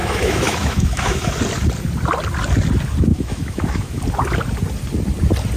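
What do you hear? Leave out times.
Water sloshing and splashing irregularly as someone wades through thigh-deep floodwater, with wind rumbling on the microphone.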